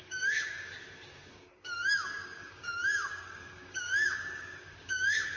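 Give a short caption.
Asian koel calling.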